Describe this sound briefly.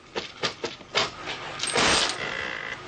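A sangoma's divining bones and shells clicking against each other as they are handled: a string of sharp, separate clicks.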